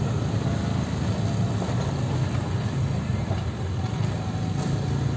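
Low, steady rumble of a KRL electric commuter train moving away down the line after passing.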